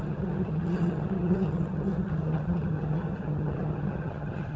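JR E233 series 0 electric commuter train running along the track, heard from the driver's cab: a continuous rumble of wheels and running gear with a steady low hum that fades away about four seconds in.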